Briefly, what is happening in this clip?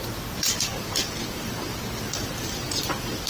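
Cooked shrimp shell being peeled off by hand, giving a few small, sharp crackles.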